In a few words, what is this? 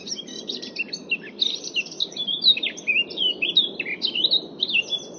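songbird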